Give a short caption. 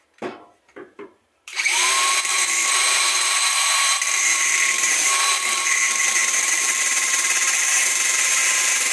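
DeWalt angle grinder with a cut-off disc starting up after a few handling clicks and cutting into a rusted steel washing-machine transmission bearing, a loud steady high whine over a hiss of grinding.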